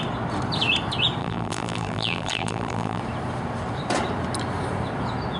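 Small birds chirping in short falling chirps over a steady background hiss, with a few light clicks in between.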